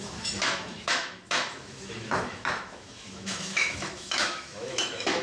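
Irregular metallic clanks and knocks, about ten sparse strikes with short ringing decays, played as free-improvised percussion on metal objects.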